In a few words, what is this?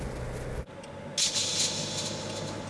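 car interior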